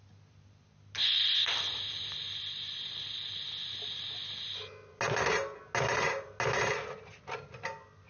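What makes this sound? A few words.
metal parts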